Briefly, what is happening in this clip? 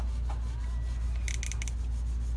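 A steady low hum, with scattered faint clicks and taps from multimeter probe tips touching components on a power supply circuit board.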